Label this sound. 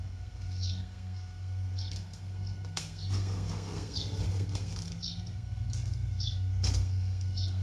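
bird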